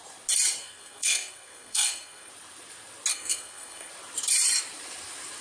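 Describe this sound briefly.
A thin wooden stick striking a concrete floor.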